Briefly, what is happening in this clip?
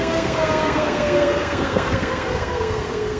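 A vehicle's whine falling in pitch as it passes on the road alongside, over steady rushing noise from riding a bicycle.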